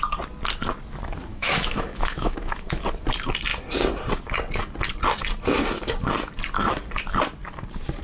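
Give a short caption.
Biting into and chewing a whole large prawn in chili sauce, shell and all, with crunching in dense, irregular runs throughout.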